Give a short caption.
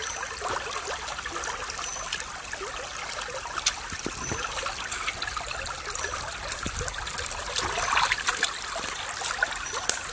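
Shallow rocky stream trickling and burbling steadily, with many small splashy ticks.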